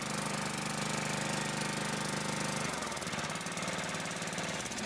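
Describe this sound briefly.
Old riding lawn mower's engine running just after a cold start, the choke pushed part way in. It runs steadily.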